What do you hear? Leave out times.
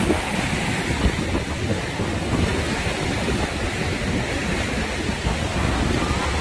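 Sea waves breaking and washing up a sandy, pebbly beach.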